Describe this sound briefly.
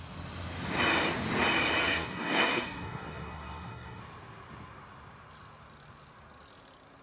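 Regional Express train passing over the level crossing.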